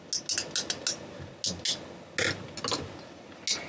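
Pens and pencils clicking and clattering against each other as a pencil case of school supplies is rummaged through: about a dozen short, faint clicks in loose clusters.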